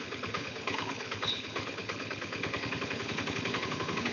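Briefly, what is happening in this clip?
A small engine running at idle, its rapid, even knocking beats going steadily.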